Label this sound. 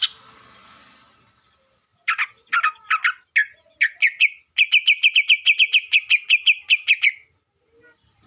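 leafbird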